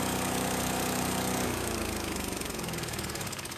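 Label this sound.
chipper vac engine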